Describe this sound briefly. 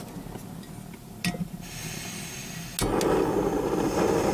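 Water poured from a bottle into a Jetboil cup, the pitch rising as it fills, with a few sharp clicks as the stove is put together.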